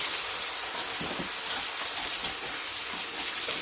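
Sweet potato chunks just added to hot cooking oil, sizzling steadily in a frying pan, with a wooden spatula stirring them near the end.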